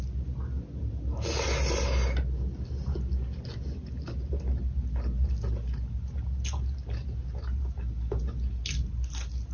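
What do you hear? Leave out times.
Close-up chewing and crunching of a hand-eaten meal of mutton head meat, rice and greens, with many sharp wet mouth clicks.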